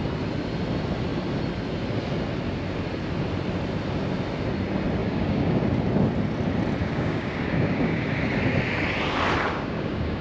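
Steady road and wind noise from a car being driven, an even rushing hiss. Near the end a whoosh builds, peaks sharply and falls away quickly.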